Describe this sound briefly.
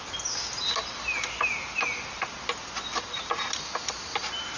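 Light, irregular clicks and taps as a Toyota transmission strainer is handled and pressed up against the valve body to seat it on its O-ring. Faint short chirps, falling in pitch, come in quick series of two or three.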